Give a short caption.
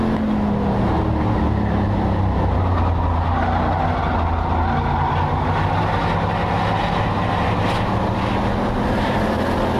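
Enduro race car's engine heard from inside the cabin at racing speed. Its pitch climbs.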